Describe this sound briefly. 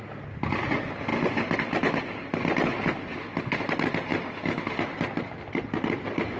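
Sustained gunfire.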